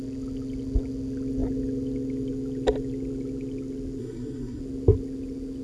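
Steady low hum of reef-aquarium pumps, heard underwater through the camera's waterproof housing. A few short sharp knocks come over it, the loudest about two and a half and four and a half seconds in.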